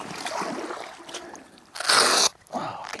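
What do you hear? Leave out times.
Shallow pond water splashing and sloshing around a man lying in it wearing body armor.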